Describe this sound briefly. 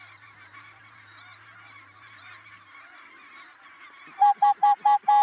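Flock of snow geese calling overhead: four loud runs of rapid, evenly spaced yelping honks.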